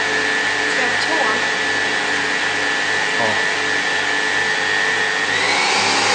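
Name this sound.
electric motor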